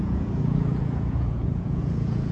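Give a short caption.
Outdoor street ambience.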